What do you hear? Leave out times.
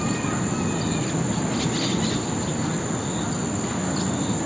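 Steady, high-pitched insect drone, a continuous chorus of crickets or cicadas that holds unbroken throughout.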